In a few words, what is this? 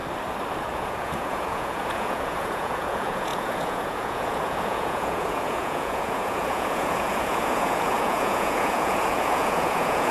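river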